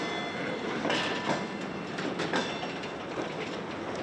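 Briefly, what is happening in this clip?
Loaded railway flatcars rolling along the track: irregular metallic clanks and knocks from the wheels and couplings over a steady rumble.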